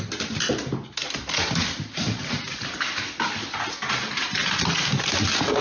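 A bull terrier's claws and paws clattering on hardwood stairs: a quick, irregular run of taps and knocks that grows louder near the end.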